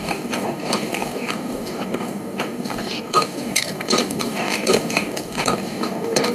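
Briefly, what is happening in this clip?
Close-miked chewing and crunching of crisp deep-fried gobi 65 (fried cauliflower), a steady run of sharp crackles and mouth sounds.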